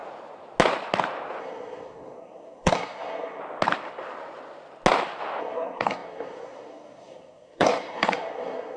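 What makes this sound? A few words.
firework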